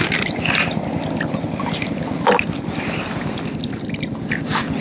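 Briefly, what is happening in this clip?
Water dripping and lightly splashing around a landing net that holds a freshly caught herabuna (Japanese crucian carp).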